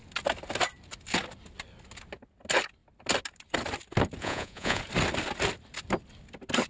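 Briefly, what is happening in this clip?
Irregular clinks, knocks and scrapes of metal as an air conditioner unit is taken apart by hand, its sheet-metal casing and parts being handled and pulled free.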